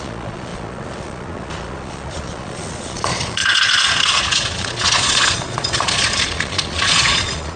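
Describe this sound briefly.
Dry rolled oats scooped from a plastic jar with a small cup and poured into a glass mixing bowl, several pours of rattling, hissing flakes with a few sharp clinks of the cup against the glass.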